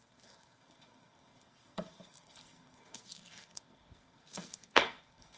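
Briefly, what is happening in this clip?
Masking tape being pulled off its roll and wrapped around a cue shaft, in a series of short crackling rips.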